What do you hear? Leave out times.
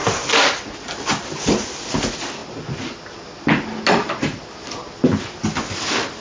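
Cardboard packaging being handled: irregular knocks, thumps and rustling as the contents are lifted out of a large cardboard box and a smaller inner box is set down on a table.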